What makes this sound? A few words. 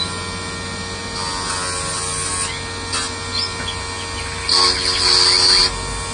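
lathe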